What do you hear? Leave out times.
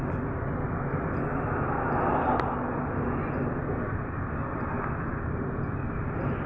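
Inside a moving MAZ-107.466 city bus.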